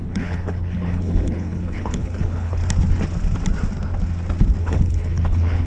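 Mountain bike rolling fast down a rocky dirt trail: tyre rumble over dirt and stones with frequent short clicks and knocks from the bike, under a steady low rush of wind on the helmet-mounted microphone.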